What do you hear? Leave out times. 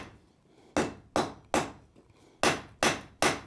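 Hand hammer striking a red-hot steel bar on an anvil.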